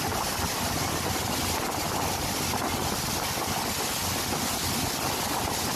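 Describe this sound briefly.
Outboard motor of a towing speedboat running at speed, with the wake rushing and wind buffeting the microphone.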